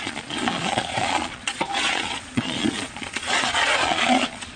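A long metal spatula stirring and scraping wet rice and buffalo meat around a large metal pot, in three rough stretches with sharp clinks against the pot, stopping near the end.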